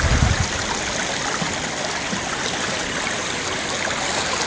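Small mountain creek running over stones, a steady rushing babble. A few low rumbling bumps in the first half second.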